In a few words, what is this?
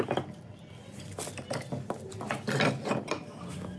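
woodworking tools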